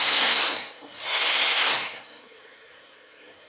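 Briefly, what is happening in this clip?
Domestic flatbed knitting machine being worked by hand.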